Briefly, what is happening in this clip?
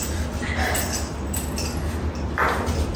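A low steady hum with a few soft, brief scrapes and light clinks from hands on steel plates.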